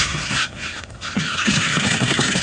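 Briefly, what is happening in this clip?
Battery-powered toy train with spinning plastic gear wheels running on a wooden table: its small motor and gears whirr while the wheels clatter and scrape on the wood.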